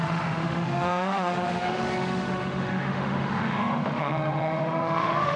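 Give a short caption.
Tuned Nissan S15 Silvia's engine being driven hard on a circuit lap, revs climbing and falling through the gears.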